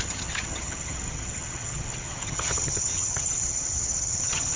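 Insects shrilling steadily with a high-pitched hum that grows louder about two and a half seconds in, with a few faint clicks.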